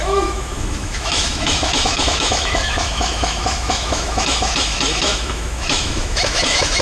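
Airsoft gunfire: irregular sharp clicks starting about a second in, some in quick strings of three or four shots.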